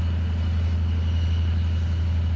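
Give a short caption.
Steady low drone of a TE10-series diesel locomotive's 10D100 two-stroke opposed-piston engines running.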